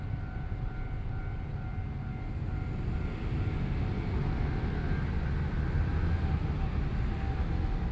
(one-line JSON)
{"title": "Sec., Zhongshan Rd., 羅東鎮東安里 - Road corner", "date": "2014-07-27 18:50:00", "description": "Beside railroad tracks, Traffic Sound, In the railway level crossing, Trains traveling through", "latitude": "24.68", "longitude": "121.77", "altitude": "12", "timezone": "Asia/Taipei"}